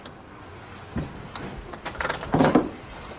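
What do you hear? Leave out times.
Handling sounds.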